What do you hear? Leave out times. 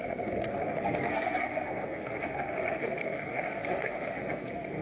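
Mountain bike riding fast down a dirt and gravel trail, heard from a camera on the bike or rider: a steady rush of wind and tyre noise with rattles and knocks from the bike over bumps.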